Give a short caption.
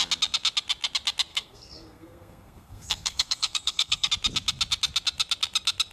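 Oriental dollarbird (tengkek buto) chattering.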